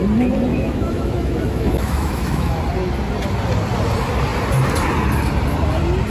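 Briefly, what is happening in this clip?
City street ambience: motor traffic running past with a steady low rumble, mixed with the voices of passers-by talking, and a single short knock late on.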